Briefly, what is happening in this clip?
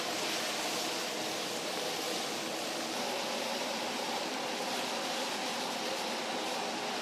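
Large iron wok over a high-flame gas burner: a steady, loud rush of burner flame and food sizzling as a metal ladle stirs vegetables and meat.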